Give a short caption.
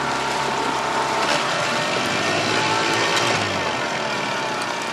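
A boat's 9.9 hp Gladiator outboard motor running under way.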